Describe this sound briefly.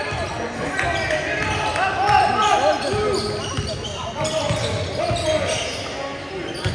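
Basketball game ambience in a gym: a basketball bouncing on the hardwood court, mixed with shouting voices of players and spectators, echoing in the large hall.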